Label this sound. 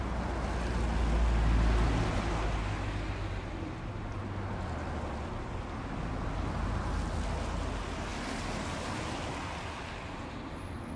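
traffic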